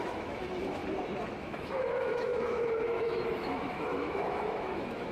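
A dog vocalizing over the steady chatter of a crowd, with one long held call starting about one and a half seconds in and lasting about a second and a half.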